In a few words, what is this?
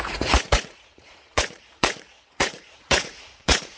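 pistol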